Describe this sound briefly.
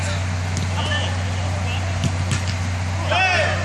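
A steady low mechanical hum.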